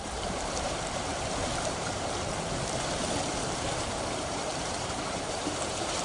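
Shallow river running over stones and gravel: a steady rush of flowing water.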